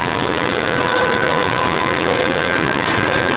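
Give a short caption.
Ferguson Hydrovane compressor, a rotary-vane type, running up to speed on a temporary belt with a steady whistle over the mechanical din.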